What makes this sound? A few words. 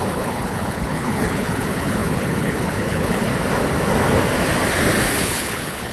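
ocean waves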